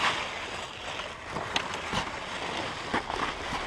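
Sled runners hissing and scraping over snow while the sled glides along a trail, with a few light knocks about halfway through.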